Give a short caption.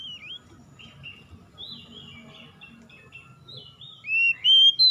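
Oriental magpie-robin singing.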